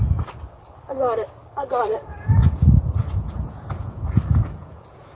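A boy's footsteps on slippery, muddy ground, with low thuds, and two short high-pitched wordless exclamations about one and one and a half seconds in as he nearly slips.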